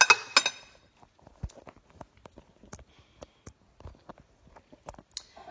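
Metal spoon clinking against a ceramic bowl about half a second in, then faint scattered taps and rustles of Brussels sprouts being tossed in the bowl.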